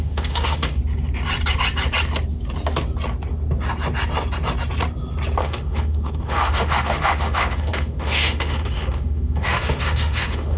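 Cardstock rustling and rubbing in the hands as glue is run along the inside tabs of a paper box, in short irregular scratchy bursts over a low steady hum.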